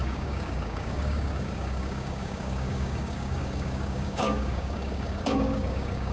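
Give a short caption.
Kubota M59 tractor loader backhoe's diesel engine running steadily while the backhoe boom is worked.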